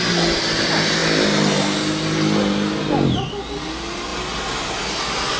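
Corded electric snow thrower's motor running with a steady whine over the hiss of thrown snow; about halfway through its pitch drops sharply, then climbs back up.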